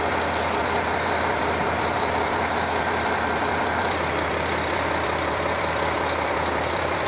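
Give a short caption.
JR Hokkaido KiHa 261 series diesel train idling at the platform, a steady engine hum.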